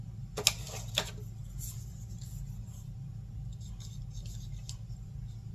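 Steady low hum with light handling sounds: a couple of faint clicks with a little rubbing about half a second in, then a few fainter ticks.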